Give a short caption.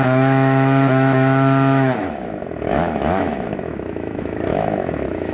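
Radio-controlled model airplane engine running with its propeller: an uneven, pulsing idle.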